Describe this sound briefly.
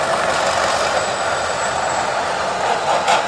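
Off-road trial truck's diesel engine working hard through a competition section, its revs rising and falling, with a noisy hiss mixed in.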